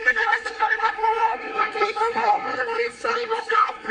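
A man's race commentary, spoken continuously, with crowd chatter underneath.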